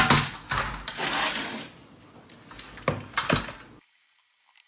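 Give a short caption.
Metal baking trays being slid across and set down on a glass-top ceramic hob, with a series of scraping and clattering knocks.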